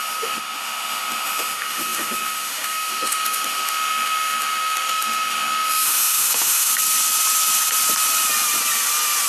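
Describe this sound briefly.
Wooden spatula clicking and scraping against a frying pan while minced beef and peppers are stir-fried, over a steady high-pitched whine from an induction cooktop.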